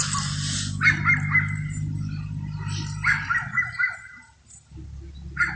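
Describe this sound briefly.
Songbirds singing.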